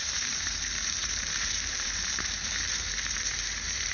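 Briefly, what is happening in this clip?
Meat sizzling faintly in a frying pan over a small wood-fired camp stove.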